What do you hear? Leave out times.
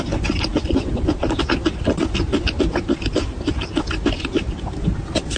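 Close-miked crunching and chewing of a fried, crumb-coated cheese stick.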